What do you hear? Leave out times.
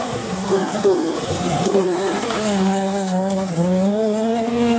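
Peugeot 206 rally car's engine coming into a tight gravel bend.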